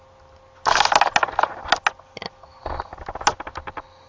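A scatter of sharp clicks and clatter from a computer mouse being clicked and handled on a desk, bunched about a second in and again around three and a half seconds, over a faint steady electrical hum.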